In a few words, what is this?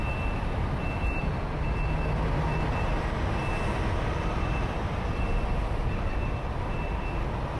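reversing alarm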